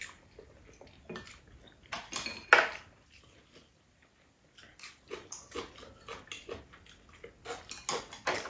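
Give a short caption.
People eating at a table: chewing, with spoons and chopsticks clicking and scraping against bowls and a frying pan in irregular taps, a few of them short ringing clinks.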